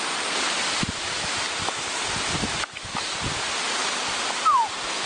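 Mountain creek rushing over stones, a steady loud hiss that cuts out for a moment just before three seconds in. Near the end a short falling squeak sounds once.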